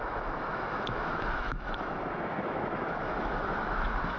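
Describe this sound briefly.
Waterfall water pouring and splashing into a pool, a steady rush heard close to the falling water.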